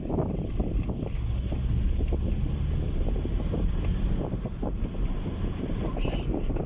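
Cabin noise of a 2006 Volvo S60 with the 2.4-litre D5 five-cylinder diesel, driven at speed: a steady low engine and road rumble with wind noise over it and small knocks and rattles throughout.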